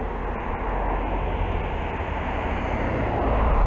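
Wind buffeting a handheld camera's microphone during a run: a loud, steady rushing noise with a heavy low rumble.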